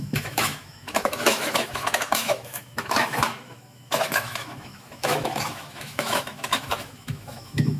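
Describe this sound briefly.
Hands handling plastic doll toys and their packaging: irregular rustling bursts broken by light clicks and taps.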